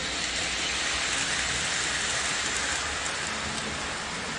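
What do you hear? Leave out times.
O gauge three-rail model train running on 027 track.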